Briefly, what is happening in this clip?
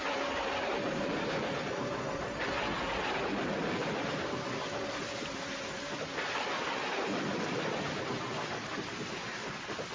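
Rain falling, with thunder rumbling in swells, on a film soundtrack.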